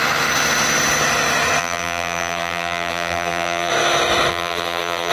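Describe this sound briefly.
Scale radio-controlled helicopter lifting off and hovering low.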